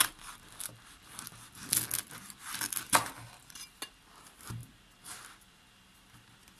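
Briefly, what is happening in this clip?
Knife sawing through the crisp crust of a homemade bread loaf.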